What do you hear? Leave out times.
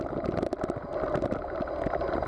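Wind rushing over the microphone during a fast mountain-bike descent, with rattles and knocks from the bike over bumps in the dirt trail.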